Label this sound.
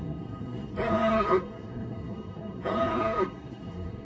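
alarm tone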